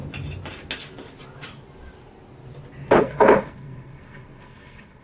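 Two sharp knocks of kitchenware set down on a hard kitchen counter, about a third of a second apart, a little over two and a half seconds in, after a lighter knock about half a second in.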